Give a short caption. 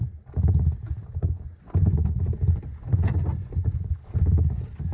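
Canoe carried overhead on a portage, the hull jostling and thudding in uneven low pulses as it is walked along.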